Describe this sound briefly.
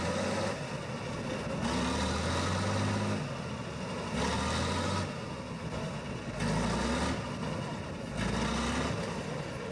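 Tatra 813 8x8 truck's diesel engine running at a low steady speed.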